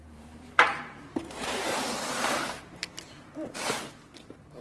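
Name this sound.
spray can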